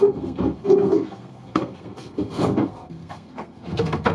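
Wooden berth boards and panels in a sailboat's V-berth being knocked, shifted and lifted: a string of short hollow knocks and clatter, with two brief low hum-like sounds near the start and about a second in.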